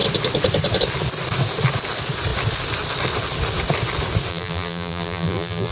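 Hoofbeats of a Tennessee Walking Horse mare gaiting under a rider, a continuous run of soft, uneven thuds on grass and gravel.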